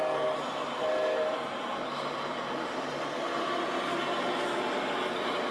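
Two short horn blasts from a radio-controlled model truck, the second about a second after the first, over a steady low hum and the noise of the hall.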